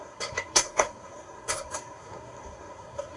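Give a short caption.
Hand screwdriver and cookware handle parts clicking and clinking as handles are screwed onto non-stick pans: many short, sharp clicks at irregular intervals, a few louder than the rest.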